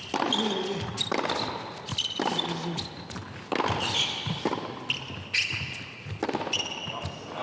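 Tennis rally on an indoor hard court: racket strikes and ball bounces, sharp hits every half second to a second, with short high shoe squeaks on the court surface between them.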